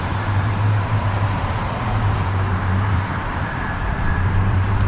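Steady low rumble of road traffic with an even hiss over it, a low hum swelling slightly and fading.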